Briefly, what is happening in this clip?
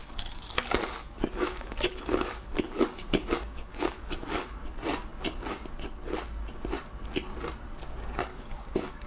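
Crisp seaweed crackers being bitten and chewed close up.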